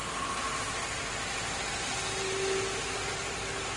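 Steady engine rumble and road noise heard from inside a moving vehicle, with a faint steady tone that swells briefly a little past the middle.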